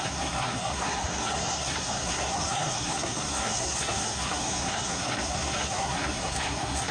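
Steam traction engine running slowly under way, with regular beats from its exhaust over a steady steam hiss and low rumble. A thin steady high tone joins in about five and a half seconds in.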